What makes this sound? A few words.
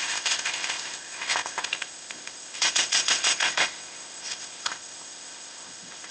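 clicking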